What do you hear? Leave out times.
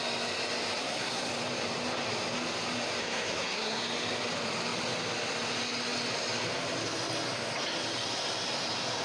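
Hydraulic demolition excavator running, its diesel engine note shifting as the grab works, with a few sharp knocks from the rubble being handled.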